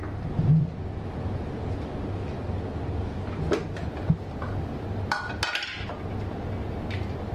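A steady low hum, with a few light knocks and clinks of kitchen utensils, the loudest cluster about five and a half seconds in.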